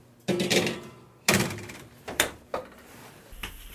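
A kitchen appliance door being opened and shut as a baking tray goes in: a brief scraping rush about half a second in, then three knocks, the first the loudest.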